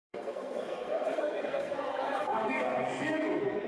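Silence, then about a third of a second in, a sudden cut to men talking among a crowd of spectators in a large hall.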